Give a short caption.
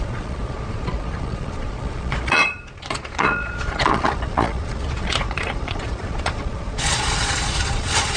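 Kitchen prep sounds around a glass mixing bowl.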